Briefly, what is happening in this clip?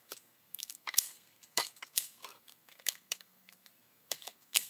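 Metal clicks and clacks of an AR-15's action being handled.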